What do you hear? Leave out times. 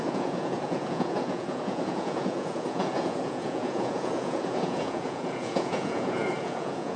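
Yoro Railway electric train running along the line, heard from inside its rear cab: a steady rumble of wheels on rail with light clicks over the rail joints.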